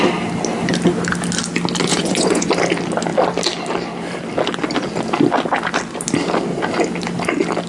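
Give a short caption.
Close-miked wet mouth sounds of eating creamy fettuccine: chewing, slurping noodles and smacking lips, a dense run of small wet clicks over a low steady hum.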